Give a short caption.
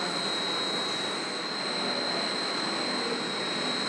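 Steady machinery noise of a gas-fired boiler house.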